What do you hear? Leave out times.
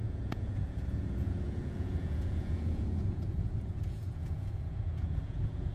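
Motorhome driving along a narrow village road, a steady low engine and road rumble heard from inside the cab.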